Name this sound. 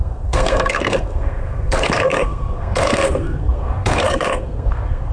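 suppressed rifle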